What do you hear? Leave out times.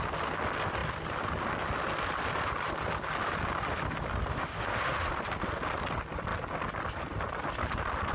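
Wind buffeting the microphone and water rushing past the hull of a small boat underway.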